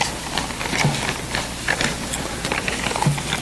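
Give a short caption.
A congregation sitting back down and settling in: scattered soft knocks, creaks and rustles over a steady room hiss.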